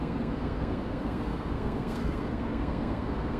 tokio, ueno station
inside the subway railway station. trains passing by and arriving, people passing by
international city scapes and social ambiences
July 2010